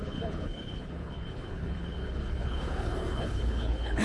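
Street background noise: a motor vehicle's low engine rumble that grows louder toward the end, under faint chatter of passers-by, with a thin steady high tone throughout.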